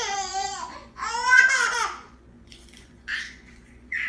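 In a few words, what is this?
baby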